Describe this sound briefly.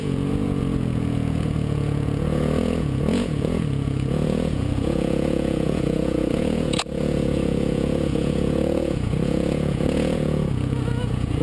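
Dirt bike engine running under load on a rocky trail, its pitch rising and falling with the throttle, with stones clattering and scraping under the tyres. One sharp knock late on.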